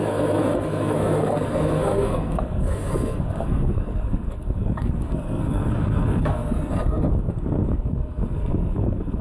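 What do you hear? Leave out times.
John Deere tracked forestry processor working: the diesel engine runs steadily under load while the processor head grips and strips pine stems among the slash. Wood cracks and snaps throughout.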